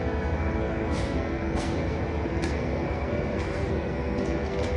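Steady mechanical drone with a low rumble and several steady hum tones, heard through terminal glass, with a few short, faint hissing clicks scattered through it.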